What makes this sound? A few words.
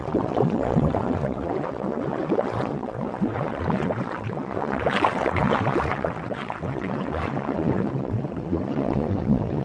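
water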